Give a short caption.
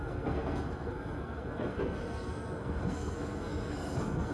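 KiHa 110 diesel railcar running, heard from inside the car: steady engine and rolling noise with wheel clatter.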